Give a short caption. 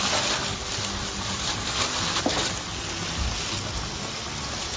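Flour-coated chicken pieces deep-frying in canola oil in a frying pan: a steady bubbling sizzle that shifts abruptly in tone several times.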